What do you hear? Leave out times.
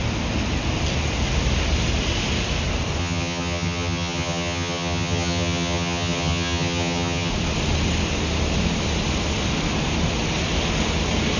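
Busy road traffic.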